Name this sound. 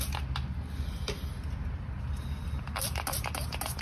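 spray bottle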